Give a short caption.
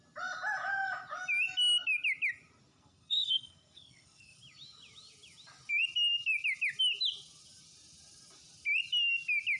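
Male oriental magpie-robin singing.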